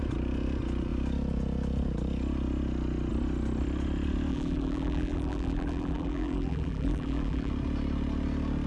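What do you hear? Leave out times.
Dirt bike engine running steadily under way, its pitch rising and falling gently with the throttle.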